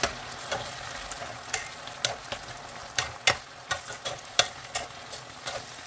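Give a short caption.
Chicken breast pieces sizzling in a nonstick frying pan while a plastic spatula stirs them, scraping and knocking against the pan.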